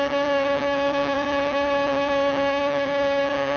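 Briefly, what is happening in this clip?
Slow Flyer 1400 RC plane's motor and propeller, heard close up from the camera on the airframe, running at full power on the climb-out: a loud, steady whine that holds one pitch.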